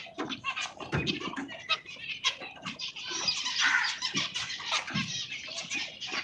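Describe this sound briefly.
A flock of zebra finches chirping and calling together, a busy chatter of short high calls.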